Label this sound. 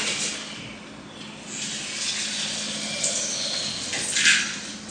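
faucet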